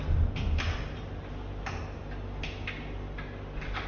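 Scattered sharp clicks and light knocks, about five in four seconds, from a small object being handled, over a steady low room hum.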